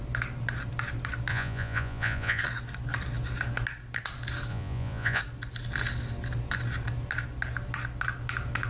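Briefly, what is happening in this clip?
A plastic spoon scraping and clicking against the inside of a small plastic measuring cup, scooping out thick jelly mixture.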